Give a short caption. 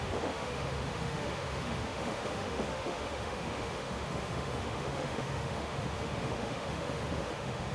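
Claas Lexion 8700 combine harvester running steadily while harvesting, a continuous machinery drone with a low engine hum.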